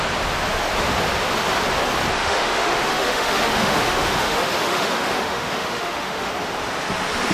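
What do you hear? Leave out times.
Water rushing through an enclosed waterslide tube as a rider on an inflatable ring slides down, a loud steady rush.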